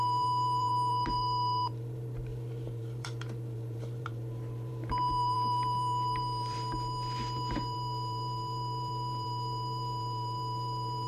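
Steady test tone from an audio oscillator modulating the CB transmitter while its FM deviation is measured. The tone breaks off about one and a half seconds in and comes back about three seconds later. A steady low hum runs underneath, with a couple of faint clicks.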